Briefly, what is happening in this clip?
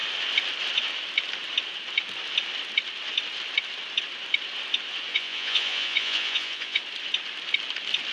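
Steady hiss of heavy rain on a car's roof and windscreen, heard from inside the cabin, with the car's indicator ticking evenly throughout.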